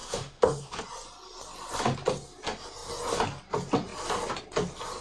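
Hand woodworking on thin spruce wood for chip boxes: irregular sharp wooden knocks mixed with scraping and rustling of tools and wood.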